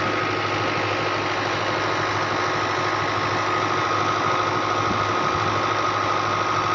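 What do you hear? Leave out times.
Tractor engine running steadily, driving a tubewell water pump.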